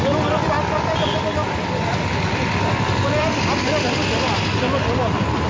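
Busy street ambience: background voices of several people talking over a steady traffic rumble.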